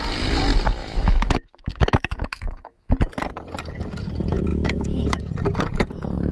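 An ATV engine running with wind noise on the helmet-camera microphone, breaking about one and a half seconds in into a string of sharp knocks and clatter with two brief dropouts, typical of the quad crashing. A low engine rumble with more knocks follows.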